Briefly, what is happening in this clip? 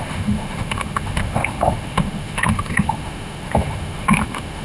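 Choppy water slapping and lapping against a kayak's hull in irregular sharp knocks, over a low steady rumble.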